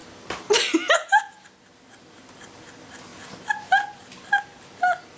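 Siberian husky whining: a loud burst of whines about half a second in, then a run of short high whimpers about two a second near the end.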